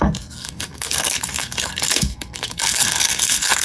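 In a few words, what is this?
card pack wrapper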